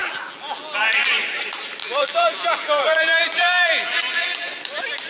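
Footballers shouting on an outdoor artificial pitch, loudest about three and a half seconds in, over a run of sharp, irregular knocks.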